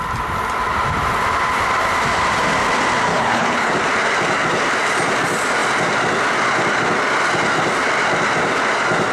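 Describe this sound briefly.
Amtrak Northeast Regional passenger train passing through at speed, its steel wheels running on the rails.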